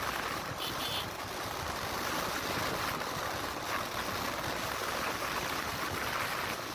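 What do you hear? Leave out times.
Bajaj Pulsar 220F motorcycle riding along a paved road: its single-cylinder engine is running under way, heard through steady wind and road noise on a handlebar-mounted microphone.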